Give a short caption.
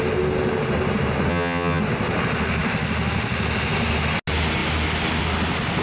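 Landing Craft Air Cushion hovercraft running at full power as it comes ashore: a loud, steady roar of its gas turbines and large shrouded propellers. It is mixed with the sound of a CH-47 Chinook tandem-rotor helicopter hovering overhead.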